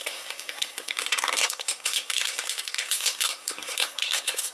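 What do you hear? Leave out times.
Plastic bag crinkling as it is handled and folded in the hands, an irregular run of crackles.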